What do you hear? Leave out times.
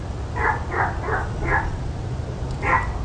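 A dog barking in short runs.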